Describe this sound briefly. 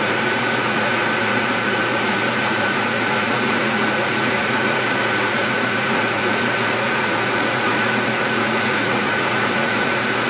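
Metal lathe running steadily, its spindle turning a 12L14 steel bar while an insert cutting tool faces off the bar's end. The sound is an even machine whine with one clear high tone held steady.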